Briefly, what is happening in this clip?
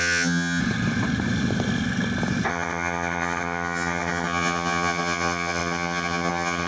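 An engine running steadily.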